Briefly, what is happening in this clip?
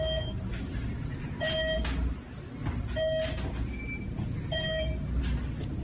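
Dover traction elevator car descending.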